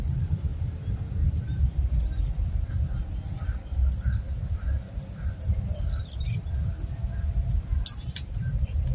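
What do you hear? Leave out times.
Rural outdoor ambience: a low wind rumble on the microphone, a steady high-pitched insect drone, and scattered chicken clucks.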